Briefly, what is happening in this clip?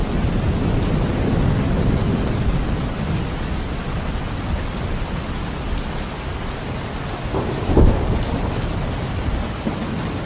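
Heavy rain pouring steadily, with thunder.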